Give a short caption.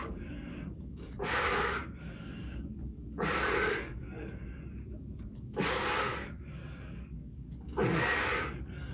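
A man's hard, forceful breathing under exertion.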